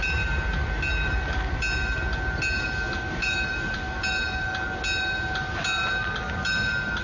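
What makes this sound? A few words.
train horn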